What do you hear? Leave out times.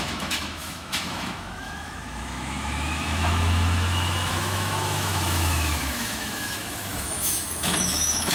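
Automated side-loader garbage truck working at the curb.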